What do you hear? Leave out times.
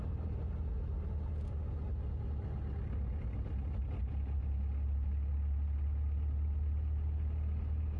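Car engine running steadily in fifth gear, heard from inside the cabin.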